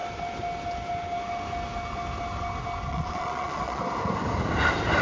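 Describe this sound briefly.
Level-crossing warning bell ringing steadily, with train noise on the rails.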